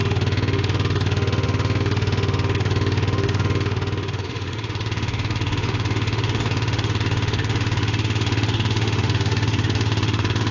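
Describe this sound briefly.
Engine of a motorized outrigger boat (bangka) running steadily.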